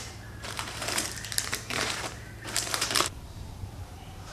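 Plastic candy wrappers crinkling as small packs of M&M's are handled and sorted into gift buckets, in a run of crackly bursts that stops about three seconds in.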